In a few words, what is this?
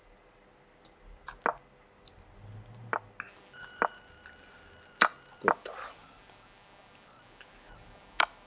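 chess move clicks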